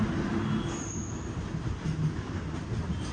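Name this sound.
freight train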